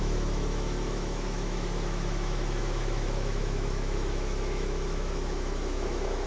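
WEN 8-inch bench grinder running, a steady motor hum with a low buzz from the spinning grinding wheels. The wheels are still slightly out of true, which leaves some vibration.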